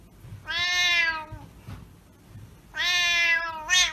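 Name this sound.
cat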